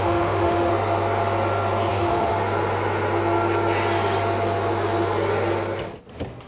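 A compressed-air powder-coating gun hisses steadily as it sprays powder, over a constant machine hum; both stop abruptly about five and a half seconds in.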